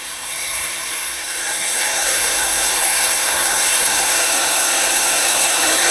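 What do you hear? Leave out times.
Corded electric drill boring a hole into an RV screen door frame. A few knocks first.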